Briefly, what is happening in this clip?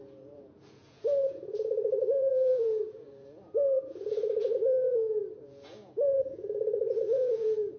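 Ringneck dove (Indonesian local 'puter') cooing over and over, low coos that rise and fall in pitch, one after another with short gaps.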